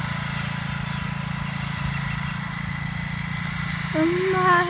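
Riding lawn mower engine running steadily at a constant speed, driving a homemade mosquito fogger heated by its muffler. About four seconds in, a drawn-out pitched call or hum joins it.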